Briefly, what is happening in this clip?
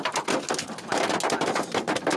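Hailstones pelting a vehicle's roof and glass, heard from inside the cab as a dense, irregular clatter of rapid hits.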